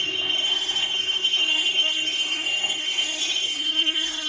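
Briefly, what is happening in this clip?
Bus horns held down in a long continuous honk, several sounding together.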